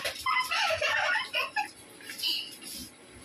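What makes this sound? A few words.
laughter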